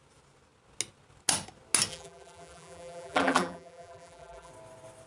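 Hammer striking a pin punch to drive old brass rivets out of a steel Harley-Davidson Panhead clutch hub: four sharp metallic blows about half a second to a second and a half apart. After the third blow the hub rings with a clear, lasting metallic tone for about three seconds.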